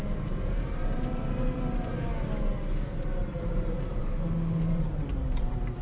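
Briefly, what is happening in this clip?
Volvo L60H wheel loader's diesel engine working under load over a heavy low rumble, its revs dropping and rising again several times.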